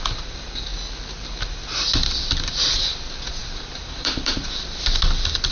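Typing on a computer keyboard: scattered, fairly faint key clicks, with a few louder taps about two seconds in and again between four and five seconds in.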